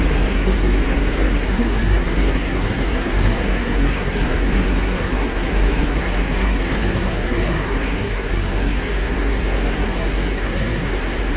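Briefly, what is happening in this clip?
Lexus LX 570's 5.7-litre V8 engine running steadily on an engine stand, out of the car.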